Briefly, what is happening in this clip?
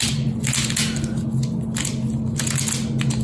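QiYi pyraminx being turned rapidly during a solve: irregular plastic clicks and clacks as its layers and tips snap round, some close together and some spaced out.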